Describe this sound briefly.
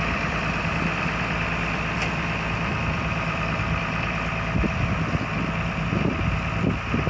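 International Harvester 856 tractor engine idling steadily.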